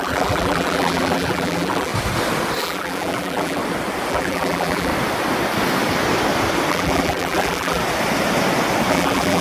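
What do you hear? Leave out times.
Small waves breaking and washing up a shallow sandy beach: a steady rush of surf that swells and eases slightly, with no single loud crash.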